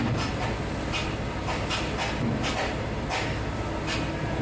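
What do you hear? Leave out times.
Tower crane running under load, heard from its cab.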